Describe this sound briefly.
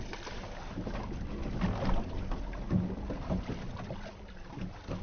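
Wind buffeting the microphone and water lapping against the hull of a boat drifting at sea.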